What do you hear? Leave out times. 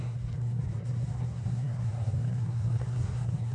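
A steady low hum of background noise with no speech, even in level throughout.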